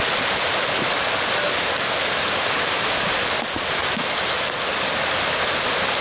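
Steady rushing of fast-flowing, muddy creek water, with a few faint clicks near the middle.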